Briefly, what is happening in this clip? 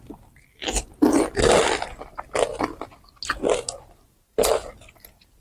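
Two people biting into and chewing chamoy pickles wrapped in Fruit by the Foot and coated with crushed Takis.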